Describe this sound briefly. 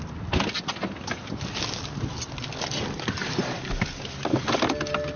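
Someone settling into a car: keys jangling and scattered clicks and knocks from the door and cabin.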